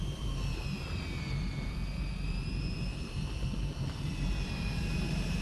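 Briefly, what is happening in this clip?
Electric fishing reel motor whining as it winds a hooked fish up from deep water, its pitch sagging and rising again with the load, over a steady low rumble.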